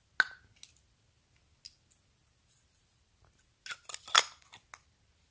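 Small plastic clicks and a short rattle as an AA battery is fitted into a Philips Series 3000 nose trimmer and its twist-off body is handled: one sharp click about half a second in, a few faint ticks, then a quick cluster of clicks about four seconds in.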